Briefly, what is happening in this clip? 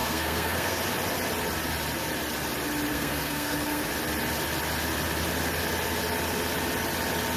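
A 1983 Mercedes-Benz 300D's OM617 five-cylinder turbo-diesel runs at a steady idle to circulate fresh oil after an oil change.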